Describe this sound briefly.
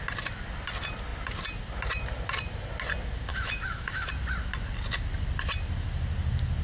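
Cold Steel Bushman knife cutting a point onto a wooden stick.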